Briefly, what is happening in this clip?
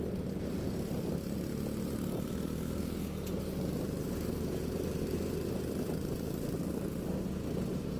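Small motorcycle engine running steadily at cruising speed while riding, heard from the rider's own bike.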